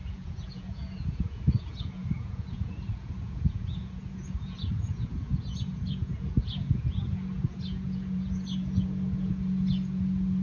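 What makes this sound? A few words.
bird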